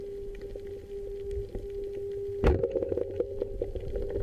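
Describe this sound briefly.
Underwater ambience picked up by a camera in a waterproof housing: a steady low hum over a water rumble.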